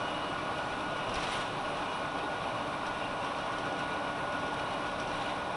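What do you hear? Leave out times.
A 1999 Nova Bus RTS-06 transit bus with its Detroit Diesel Series 50 diesel engine running steadily: an even drone with a constant high whine and no change in pitch. A few brief knocks or rattles come through it.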